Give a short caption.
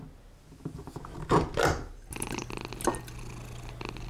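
Glass jars clinking and knocking as they are set into a stainless steel autoclave pot.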